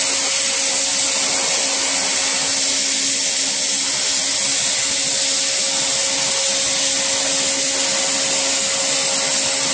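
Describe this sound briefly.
Oxy-fuel cutting torch on a CNC torch table, hissing steadily as it cuts steel plate, with a steady low hum underneath.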